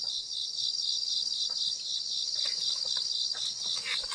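A steady high, shrill insect chorus that pulses evenly several times a second, with a few faint footsteps on a dirt path.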